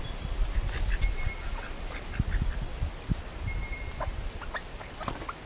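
Parrots calling: short scattered squawks and chirps, with a couple of brief held whistled notes, over a low rumble.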